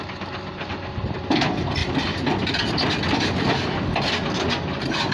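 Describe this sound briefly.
Liebherr 920 crawler excavator's diesel engine running steadily.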